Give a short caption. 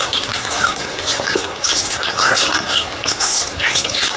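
Several golden retriever puppies eating crumbly food from a shared dish: faint, irregular chewing and crunching, a quick patter of small crackles.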